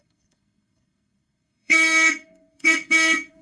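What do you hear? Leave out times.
Freshly restored Clear Hooters Ltd electric horn on an Austin 1300 (ADO16), working again, heard from the driver's seat. It gives three toots of one steady pitch.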